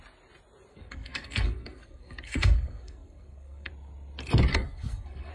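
An interior door and its handle: a few clicks and knocks, then a loud clunk about four seconds in as the door shuts, the sound that made him think he was locked in.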